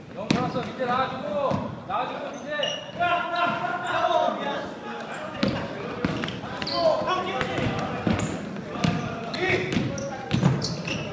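A basketball dribbled on a hardwood gym floor, sharp bounces coming at irregular intervals, with players' voices calling out, echoing in a large gymnasium.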